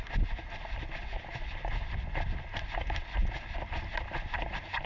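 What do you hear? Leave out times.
Irregular knocks, thumps and rustling from a chest-mounted GoPro jostled by a running dog's strides, with wind buffeting the microphone.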